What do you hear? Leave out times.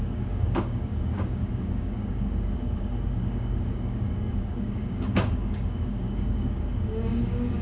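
Steady low rumble inside the driver's cab of an NS VIRM double-deck electric train, with a faint steady high whine and a few sharp clicks spread through it.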